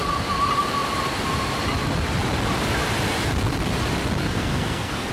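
Strong wind gusting steadily across the harbour, buffeting the microphone with a low rumble. A few faint short, high ringing tones sound now and then above it, in the first couple of seconds and again near the end.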